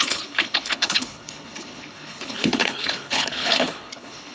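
Small metal hardware, such as bolts and sockets, clinking and clattering as it is handled: a quick run of clicks in the first second, and a louder cluster of clinks about two and a half seconds in.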